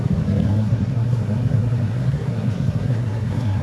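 Motor scooter engines idling close by, a steady low rumble.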